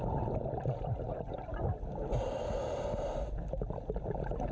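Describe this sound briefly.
Scuba diver breathing through a regulator underwater.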